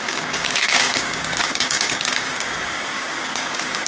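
Shiny plastic-foil wrapper of a Topps Chrome baseball card pack crinkling and crackling as it is torn open by hand, busiest in the first two seconds, then lighter rustling as the cards are pulled out.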